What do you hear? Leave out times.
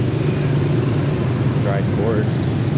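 Steady drone of motorbike and scooter traffic going by along a street.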